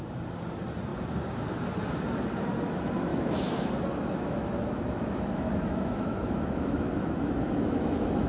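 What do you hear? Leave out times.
SEPTA subway-surface trolleys (Kawasaki light-rail cars) running on the rails in an underground station, a rumble that grows louder.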